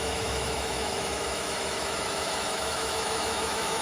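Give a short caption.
STYLECNC STL1530-A wood CNC lathe running: the spindle turns a wooden baluster blank while a spinning brush sanding wheel works along the turned piece. The result is a steady machine whine and brushing noise whose pitch shifts a few times.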